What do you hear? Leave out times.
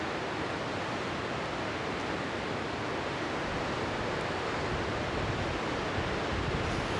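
Steady, even rushing of the young Rhone, a glacier-fed mountain river tumbling over rocks in a gorge.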